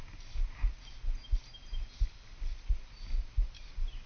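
Irregular low thumps and rumble on the microphone, roughly two a second, with a few faint high chirps.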